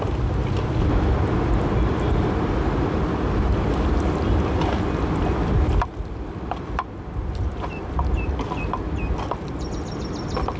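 Outdoor riverside ambience: a steady rushing noise of wind and river water with a low rumble, which drops suddenly about six seconds in, followed by scattered clicks and a few short bird chirps.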